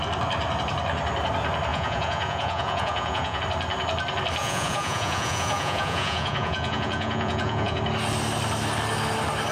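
Mirage volcano show erupting: a loud, steady, deep rumbling roar as gas fireballs and water jets shoot up from the artificial volcano.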